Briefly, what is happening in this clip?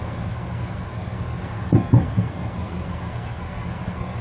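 Distant aerial firework shells bursting.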